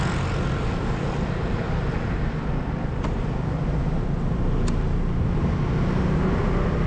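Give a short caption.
Steady low rumble of a motor vehicle driving, with even road noise and no breaks.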